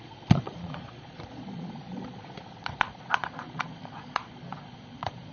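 A handful of sharp plastic clicks and knocks spread over a few seconds, from an electric plug being worked against a tight power-strip socket.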